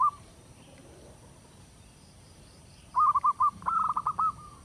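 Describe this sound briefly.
Zebra dove cooing.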